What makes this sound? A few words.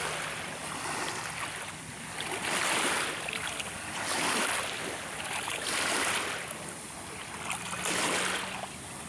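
waves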